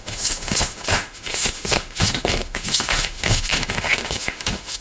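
A tarot deck being shuffled by hand: a quick, irregular run of sharp snaps and slaps of the cards, a few a second, stopping just before the end.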